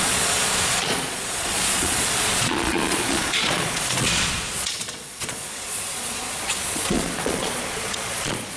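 Scattered hollow knocks and clacks of bamboo poles and slats being handled and fitted on a bamboo bar frame, over a background hiss.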